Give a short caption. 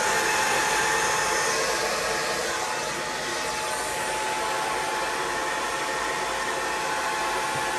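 Hand-held hot-air blower running steadily: an even rush of air with a faint steady whine.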